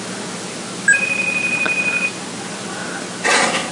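FaceTime call ringing out on an iMac: a short beep, then a faint, fluttering high ring tone lasting about a second, while the call waits to be answered. A brief hiss of noise comes near the end.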